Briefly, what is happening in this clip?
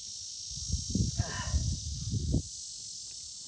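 Insects keeping up a steady, high-pitched buzzing drone outdoors.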